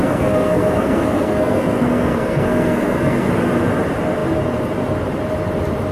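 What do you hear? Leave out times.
Electric train running through the station with a steady electric whine over the rolling noise.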